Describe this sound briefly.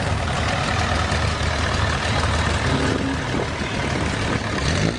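Several classic American cars' engines running at idle as the cars creep past one after another, with short rising revs now and then.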